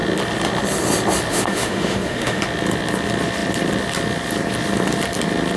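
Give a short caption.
Black cat purring steadily while being stroked.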